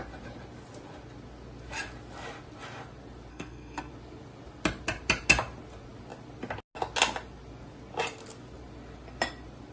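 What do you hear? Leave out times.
Metal utensils clinking and scraping against a ceramic bowl in irregular knocks.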